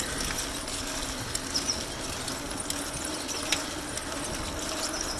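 A bicycle being ridden across a street: a steady rushing noise of rolling and moving air, with a faint low hum and a few light ticks.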